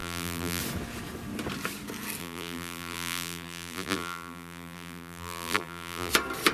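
Opinel folding knife slicing through a cucumber and knocking on a plastic cutting board: a single cut about halfway, then a quick run of sharp chops near the end. Wind buffets the microphone throughout.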